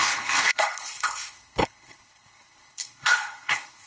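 Several short, sharp knocks or smacks with near quiet between them. The loudest come under a second in and again just after three seconds.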